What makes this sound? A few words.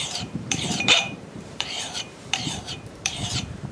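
file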